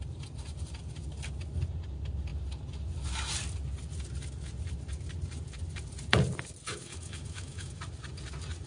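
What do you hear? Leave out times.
Rabbit chewing hay: rapid, faint crunching clicks, with now and then a sharper knock or rustle of hay.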